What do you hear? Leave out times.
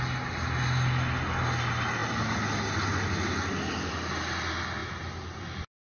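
Mitsubishi MU-2's twin Garrett TPE331 turboprops passing close by during the landing flare.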